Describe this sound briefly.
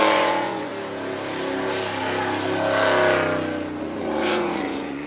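Chevrolet Silverado pickup doing a burnout: its engine revs hard, the pitch climbing and falling again and again, over the hiss of spinning rear tyres.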